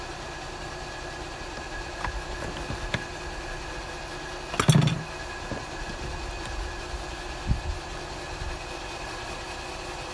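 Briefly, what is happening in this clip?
Sharp knocks and taps of hand tools on a sealed plastic Mikuni lawn mower fuel pump as it is forced open. They come scattered.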